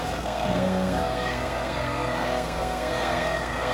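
Handheld percussion massage gun running steadily, a motor whine, while pressed against the muscles of a person's upper back.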